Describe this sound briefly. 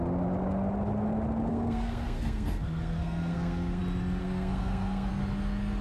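PAL-V flying car's engine, driving on the road and accelerating.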